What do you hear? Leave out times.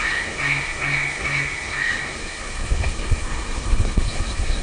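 Common cranes calling.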